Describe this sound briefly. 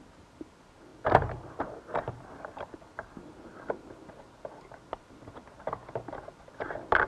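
Handling noise as the drive pulley unit and its belt are worked loose and lifted off a CVT transaxle: scattered clicks and knocks of metal pulleys against the plastic case.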